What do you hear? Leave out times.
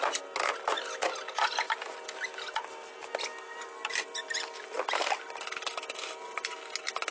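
Irregular sharp clicks, knocks and scratchy rustling at close range, over a faint steady hum.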